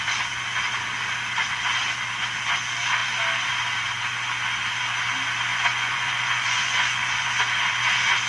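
Static and hiss from a Hallicrafters S-38 shortwave receiver's speaker as its tuning knob is turned between stations, with faint crackles and a low steady hum underneath.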